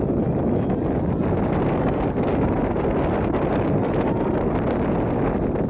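Steady wind rumble buffeting the camera microphone.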